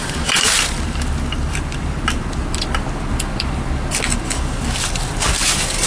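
A person moving about beside a camp cot and handling bedding: scattered light clicks and short fabric rustles, with one sharp click about half a second in, over a steady low hum.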